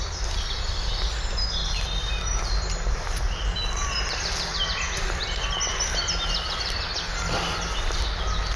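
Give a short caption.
Several wild birds singing, many short high notes that fall in pitch, overlapping throughout. Under them runs a low steady rumble.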